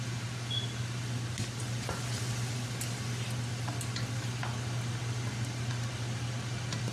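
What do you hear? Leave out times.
Steady hum of a kitchen exhaust fan over the soft sizzle of oxtails simmering in sauce in a wide pan.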